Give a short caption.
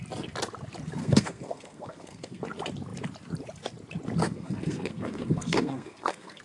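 Koi carp slurping and sucking at floating slices of bread at the pond surface: a constant irregular run of wet smacking clicks and small splashes.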